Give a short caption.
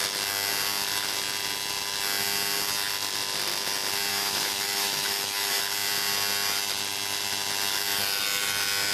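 Cheap corded electric engraving pen buzzing steadily as its tip marks the cast-iron block of a Holden 304 V8.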